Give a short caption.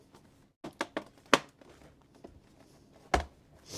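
Plastic snap-fit clips of an HP 15-da0511sa laptop's bottom case clicking into place one after another as the case is pressed together, several sharp snaps at uneven intervals.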